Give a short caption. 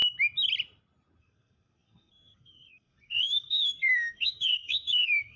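Male Oriental magpie-robin singing.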